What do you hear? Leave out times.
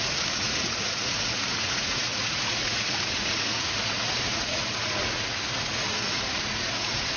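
Water running and splashing down the stepped stone blocks of a cascade water feature, a steady rush over a low steady hum.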